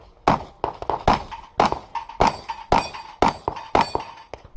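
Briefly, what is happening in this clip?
Rapid pistol fire from a competitor shooting a practical pistol stage: about twenty shots, mostly in quick pairs (double taps).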